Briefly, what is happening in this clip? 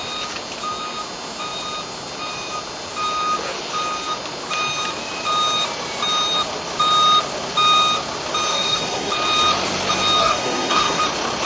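Ambulance reversing alarm.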